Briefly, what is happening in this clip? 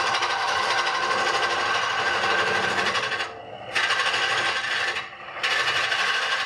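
Hollowing tool cutting inside a tall hollow wooden form spinning on a Nova Neptune Max lathe, making a steady scraping noise.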